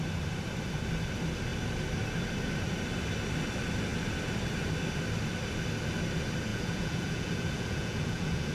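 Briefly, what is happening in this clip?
Steady rush of air inside a glider cockpit on aerotow, with the steady drone of the tow plane's engine and propeller ahead.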